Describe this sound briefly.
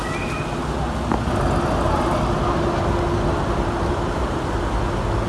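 Steady road-vehicle noise.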